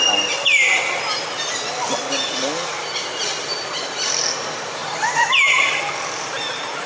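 Two short, high animal calls, each sliding downward in pitch, about five seconds apart, over faint outdoor background noise.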